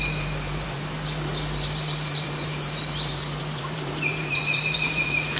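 Birds chirping in the background: clusters of quick, high, falling chirps, with a thin steady high note under them at times and a low steady hum throughout. It all cuts off suddenly near the end.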